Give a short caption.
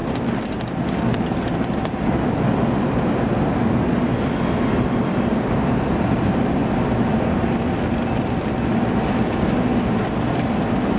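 CNC machining centre heavy-milling steel with a large face-milling cutter under high torque: a steady loud cutting drone with a low hum.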